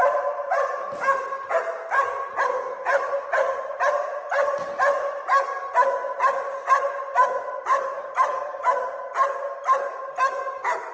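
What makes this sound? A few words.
dog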